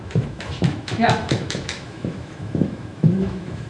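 A short spoken "ja" with scattered voice sounds in a hall, and a quick run of short, sharp taps in the first two seconds.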